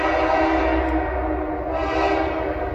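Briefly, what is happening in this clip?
Nathan K3LA five-chime air horn on a GE C44-9W diesel locomotive, sounded for a grade crossing: shorter blasts.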